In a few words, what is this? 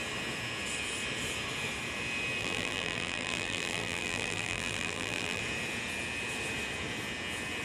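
departure bell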